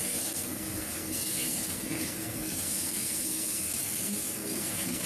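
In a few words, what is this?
water tap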